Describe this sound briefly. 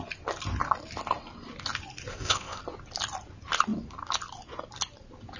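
A person chewing luchi (puffed fried bread) with chana curry close to the microphone, with quiet, irregular mouth clicks all through.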